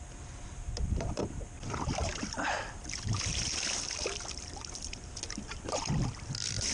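Seawater splashing and sloshing in several bursts as a gutted mackerel is rinsed over the side of a kayak, with a few sharp knocks of handling near the start.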